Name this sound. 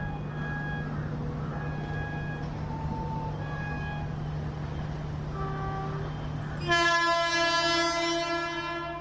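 train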